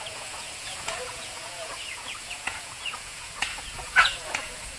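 A flock of young chickens clucking and chirping in short, scattered calls while feeding, with one louder call a little after four seconds in.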